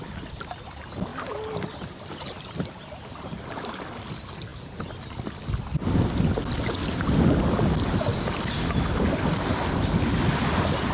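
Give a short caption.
Rushing river water with wind noise on the microphone.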